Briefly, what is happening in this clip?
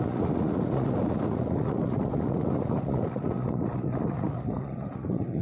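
Moving motorbike: wind rushing and buffeting over the microphone with the bike's running noise underneath.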